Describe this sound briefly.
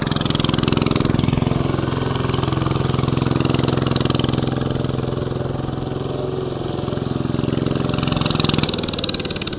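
Kubota RT140 single-cylinder diesel engine on a homemade two-wheel-drive tractor, running under load with a fast, even beat of firing strokes.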